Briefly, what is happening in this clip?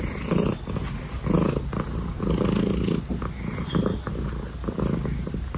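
Domestic long-haired tabby cat purring softly and steadily.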